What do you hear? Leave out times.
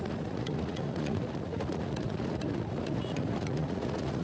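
Wind rushing and buffeting over the microphone of a Bajaj Pulsar NS160 motorcycle riding at road speed, a steady rough roar with small crackles, the bike's running and road noise mixed in underneath.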